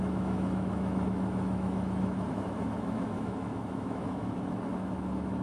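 Steady drone of a ship's engine-room machinery, a constant low hum over a dense rumble.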